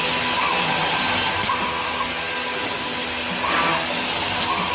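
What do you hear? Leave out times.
Morbidelli Powerflex S through-feed drilling machine running: a steady machine whir and hiss.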